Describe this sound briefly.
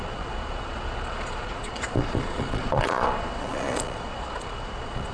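Workbench handling noise while soft plastic is poured into a core shot worm mold: faint knocks and a low thump.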